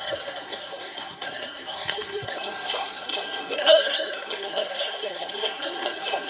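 Many bells worn by a moving flock of ewes, clanking and jangling irregularly as the sheep walk, with a low steady tone coming in about halfway through.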